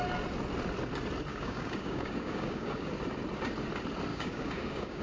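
A railway train running, heard as a steady rumble with occasional clicks of wheels over the rails, with a short chime at the very start.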